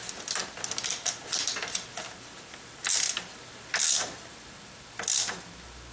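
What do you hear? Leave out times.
Hand ratchet with a 9/16 socket tightening a nut.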